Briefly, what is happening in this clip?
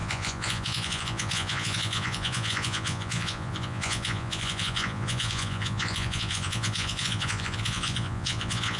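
Continuous fast typing on a custom Montage prototype mechanical keyboard: retooled Cherry MX Black linear switches lubed with Krytox 205g0 on 52 g springs, in a 1.5 mm aluminium top-mount plate, with Permatex-lubed stabilizers.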